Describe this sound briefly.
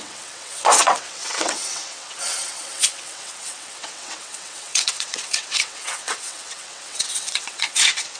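Small metal hardware and hand tools clinking and rattling as they are handled on a workbench, with a scrape.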